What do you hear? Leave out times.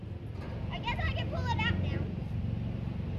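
Children's voices calling and chattering at a distance, too faint to make out words, in two short spells over a low steady hum.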